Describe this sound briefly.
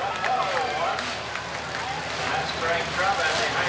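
Demolition-derby cars' engines running on a dirt track, mixed with a steady hubbub of crowd voices.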